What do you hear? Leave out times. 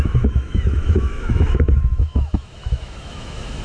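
Whitewater rapid rushing and splashing around an inflatable raft as it runs into the waves, heard as heavy rumbling buffeting on the action camera's microphone.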